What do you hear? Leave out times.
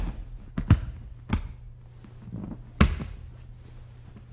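Bodies and hands thudding and slapping on a grappling mat as two jiu-jitsu players roll, with about five sharp thuds over a low steady hum.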